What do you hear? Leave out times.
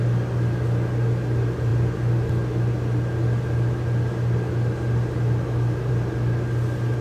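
Steady low background hum with a faint high-pitched whine over it, and a couple of faint ticks.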